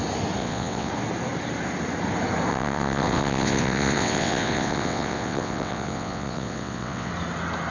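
Road traffic passing on a city avenue, a steady rush of tyres and engines. One vehicle grows louder about two and a half seconds in and slowly fades.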